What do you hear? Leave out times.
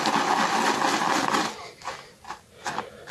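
Shaving brush whipping soap lather in a shaving bowl: a steady wet, scratchy swishing as the lather thickens and gets denser.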